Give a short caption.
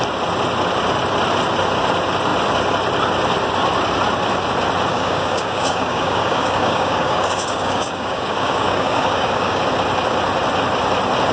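Diesel engine of a crane truck running steadily, powering the truck-mounted knuckle-boom crane's hydraulics while a boat hangs from the hook.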